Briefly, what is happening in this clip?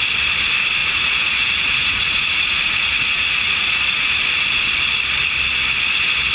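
Steady rush of airflow over a wing-mounted camera on an aircraft in level flight, with a faint low engine drone underneath.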